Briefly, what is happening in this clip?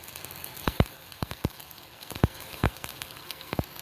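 Stick (MMA) electrode arc from a Multipro MIG-MMA/TIG 160A-SC inverter welder.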